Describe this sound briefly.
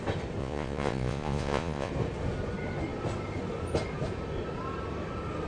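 Indian Railways express train coaches running over the track, heard from the open coach door: a steady wheel rumble with sharp clickety-clack at irregular intervals over rail joints.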